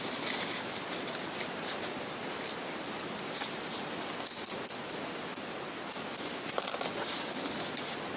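Paper being handled and shifted on a craft mat, with a pencil rubbing and scratching over it: short scratchy rustles in loose clusters, busiest in the second half.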